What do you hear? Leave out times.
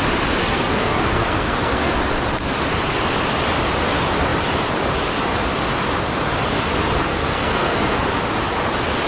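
Heavy sea surf breaking and churning over the rocks, a steady continuous wash, with wind buffeting the microphone.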